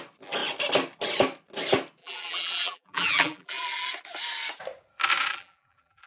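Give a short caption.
Cordless drill running in many short, abruptly stopping bursts, its motor whine rising and falling, as screws are driven through slotted steel rails into timber beams. A few light clicks come before the first burst.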